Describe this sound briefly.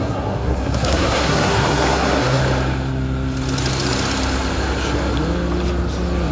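Lifted pickup truck's engine running under load as it crawls through snow over a log, its pitch rising and falling a few times as it revs.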